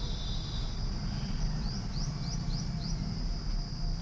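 Outdoor background: a steady high buzz of insects such as crickets, and a bird giving a quick run of about six short rising chirps midway, over a steady low rumbling noise.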